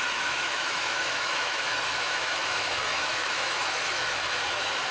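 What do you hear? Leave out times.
Steam locomotive hissing steam, a steady hiss.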